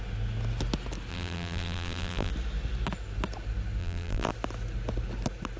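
A handful of sharp taps and knocks as fingers handle and cover a phone, over a low steady rumble.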